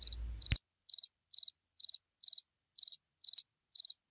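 Crickets chirping at night: short, evenly repeated high chirps, about two a second, with a faint steady high tone behind them.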